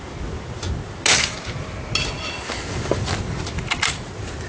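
A single rifle shot from a scoped bolt-action rifle about one and a half seconds in, followed a second later by the faint ring of a steel plate target being hit. Near the end, two quick sharp metallic clicks as the bolt is worked.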